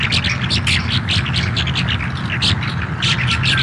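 Many small birds chirping in a dense, continuous chorus of short high chirps, over a steady low rumble.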